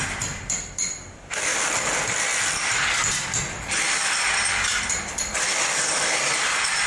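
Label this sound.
power tool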